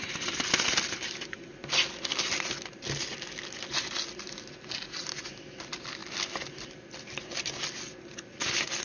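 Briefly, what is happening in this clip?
Paper instruction sheet and thin plastic-and-paper packaging wrap crinkling and rustling as they are unfolded and handled, in fits and starts.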